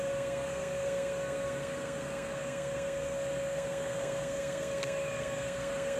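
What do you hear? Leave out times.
JR 485-series 'Hana' electric multiple unit moving slowly past and away along the platform, with a steady hum over a low running rumble.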